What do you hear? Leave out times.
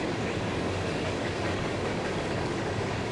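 Freight train cars rolling past close by: a steady loud rumble and clatter of steel wheels on the rails.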